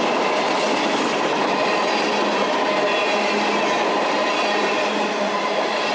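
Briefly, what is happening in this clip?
Freight train cars rolling past at close range: a steady loud rumble and clatter of steel wheels on the rails that continues without a break.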